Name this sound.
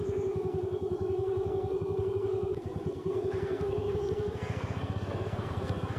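motorcycle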